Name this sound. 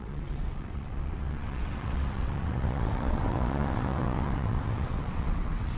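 motor vehicle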